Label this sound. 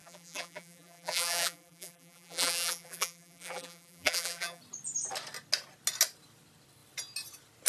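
power screwdriver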